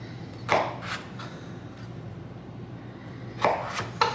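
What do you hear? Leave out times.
A chef's knife slicing through a raw russet potato and knocking down on a wooden cutting board.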